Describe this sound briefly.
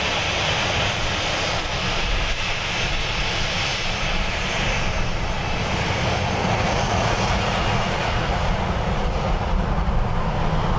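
Boeing 787-9's Rolls-Royce Trent 1000 turbofans at takeoff power as the airliner rolls down a wet runway and lifts off.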